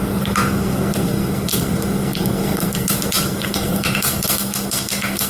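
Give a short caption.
Spices tempering in hot oil in a small pan over a gas flame: a steady run of sharp crackles and pops.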